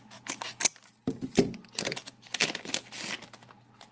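Scissors snipping across the top of a trading-card booster pack, then the crinkling of the plastic wrapper as it is pulled apart by hand, densest toward the middle and dying away near the end.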